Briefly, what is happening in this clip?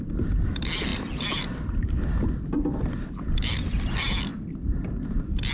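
A heavy saltwater spinning reel working against a hooked fish.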